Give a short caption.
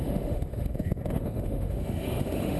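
Airflow buffeting the microphone during paraglider flight.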